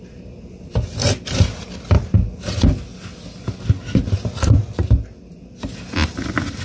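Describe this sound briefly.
A hand squeezing and punching a thick cornstarch-and-water slurry (oobleck) in a plastic bowl.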